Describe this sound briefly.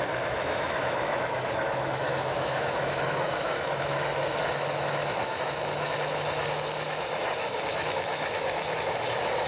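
Steady background noise of a large exhibition hall, with a low hum that shifts between two pitches.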